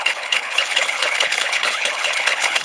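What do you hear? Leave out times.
Cockroach robot running: its small electric gear motors whine and its roller-chain drive rattles, with dense rapid clicking as the spoked wheel-legs turn. The clatter starts quieter, grows loud and busy for much of the time with a couple of abrupt breaks.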